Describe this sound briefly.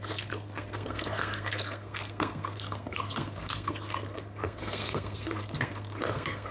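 People biting into and chewing crispy fried chicken wings with a thin starch-batter crust: a dense, irregular run of crunches and wet mouth sounds, with occasional clicks of chopsticks.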